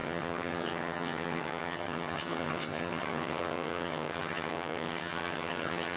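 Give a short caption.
A 7mm gauge model locomotive running along its track: a steady rolling hiss with scattered light clicks. Faint background chatter lies underneath.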